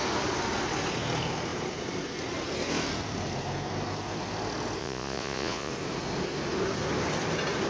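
Roadside traffic noise: an intercity bus moving off close by and away down the road, mixed with cars and motorcycles running past.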